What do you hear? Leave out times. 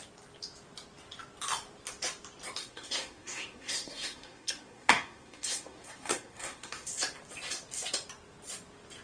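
Close-up eating sounds of a person sucking and chewing boiled Dungeness crab meat from the shell.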